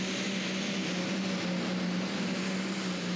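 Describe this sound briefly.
Limited Pro Stock pulling tractor's turbocharged diesel engine at full throttle on a pull.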